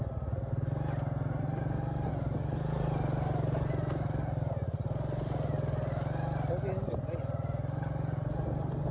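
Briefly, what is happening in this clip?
Small motorbike engine.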